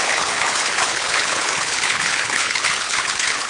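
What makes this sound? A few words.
applause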